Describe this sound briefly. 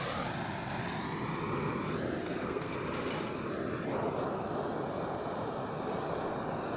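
Butane gas torch running at full flame, a loud steady roar with a whooshing tone that sweeps up and down, as it blasts into the base of a metal charcoal chimney starter to light the charcoal.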